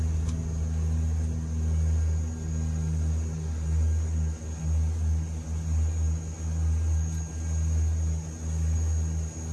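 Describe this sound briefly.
Turboprop airliner's engines and propellers at take-off power, heard inside the cockpit as a loud, steady, deep drone with a thin high whine, through the take-off roll and lift-off.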